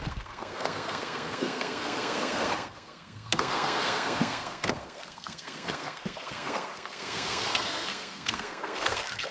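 Small waves washing and lapping on a sandy shore, swelling and ebbing, with a brief lull a little over a third of the way in and a few light knocks.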